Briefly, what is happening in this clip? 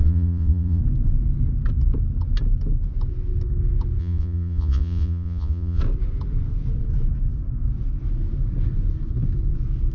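Cabin sound of a 2019 Volkswagen Polo with the 1.0-litre three-cylinder 80 HP petrol engine and manual gearbox, setting off and driving.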